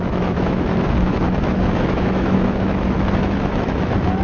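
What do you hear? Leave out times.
Caterham Seven race car's four-cylinder engine running hard at high revs, with heavy wind rush over the open cockpit, heard from inside the car.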